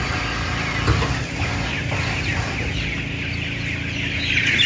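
A large flock of 16-day-old broiler chickens peeping and chirping all together in a continuous chorus, over a steady low hum.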